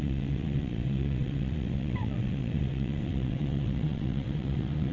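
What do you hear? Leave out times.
Steady cabin noise inside a jet airliner on its descent, a loud even rumble strongest in the low range.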